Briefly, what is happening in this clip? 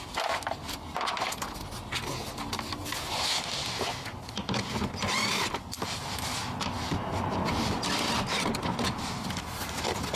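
Irregular metallic clicks and clinks of a socket wrench and small screws as the 8 mm screws holding a car's plastic under-engine splash shield are taken out, with the shield knocking and rattling.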